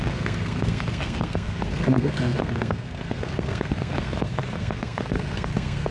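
Steady rainfall, with many large drops striking close by as irregular sharp ticks.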